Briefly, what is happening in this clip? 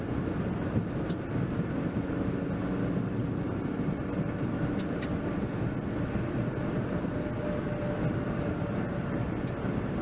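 A car's engine and road noise heard from inside the moving car, the engine note slowly rising several times as it pulls along.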